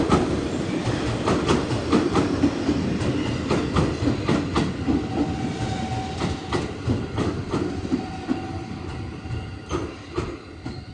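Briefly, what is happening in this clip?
Electric commuter train running on the rails, its wheels clacking over rail joints. It starts abruptly, and the quick run of clicks gradually thins out and fades.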